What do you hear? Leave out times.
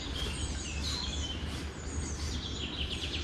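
Songbirds singing: a quick run of short, high chirps sliding downward in pitch, over a steady low rumble.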